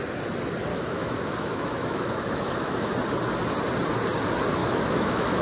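Steady rush of river water spilling over a low weir and running through the riffle below it, an even noise that grows slightly louder towards the end.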